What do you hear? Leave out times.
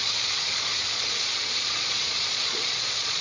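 Chicken drumsticks frying in hot oil in a wok: a steady sizzle.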